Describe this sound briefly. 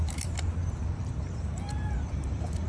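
Thin clear plastic handled by a macaque.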